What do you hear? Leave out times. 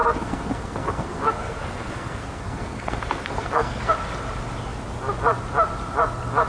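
Canada geese honking in runs of loud, short calls.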